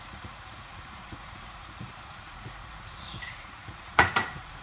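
Seasoned rice sizzling quietly in a non-stick frying pan, a steady hiss with small scattered crackles. About four seconds in comes a single sharp knock with a brief ring.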